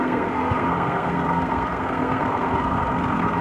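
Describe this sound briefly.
Pneumatic vacuum conveyor running steadily, its suction pipe drawing soybean meal out of a boat's hold: a constant machine drone with a steady whine and rushing air.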